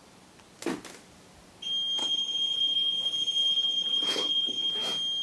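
Honeywell Galaxy alarm system's exit-delay tone: a steady high-pitched beep starts abruptly about one and a half seconds in and holds while the panel counts down its timed set. A short burst of noise comes about half a second in, with two fainter ones near the end.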